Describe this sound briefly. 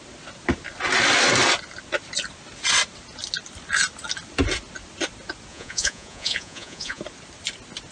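Close-up chewing of curly fries.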